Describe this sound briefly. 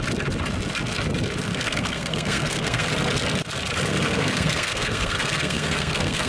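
Golf cart driving while it tows a small toy car, its motor humming steadily under a crackling crunch of tyres rolling over gravel and dirt.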